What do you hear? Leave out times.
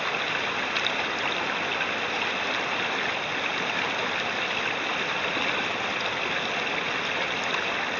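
Shallow river rapids rushing steadily.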